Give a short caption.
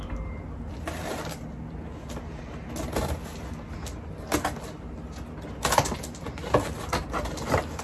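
A cardboard shipping box being handled and opened: scattered rustles, scrapes and clicks from the cardboard and its tape at irregular moments, over a steady low hum.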